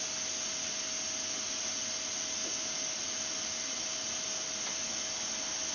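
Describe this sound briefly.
Stovetop pressure cooker up to pressure, steam hissing steadily from its pressure valve with a faint steady whistle tone underneath.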